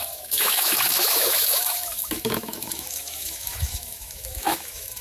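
Water splashing and sloshing in a plastic bucket as leafy greens are washed by hand, loudest for a second or so near the start, then quieter trickling with a few light knocks as the wet greens are handled.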